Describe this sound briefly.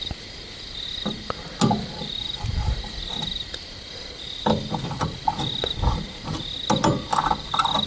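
Cricket chirping, a faint high note repeated in short regular pulses, with a few faint knocks and clicks scattered through.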